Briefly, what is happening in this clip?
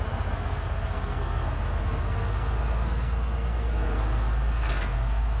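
John Deere 6506 tractor engine running with a steady low rumble, heard from the back of the slurry tanker, with a few sharp knocks and rattles from the tanker.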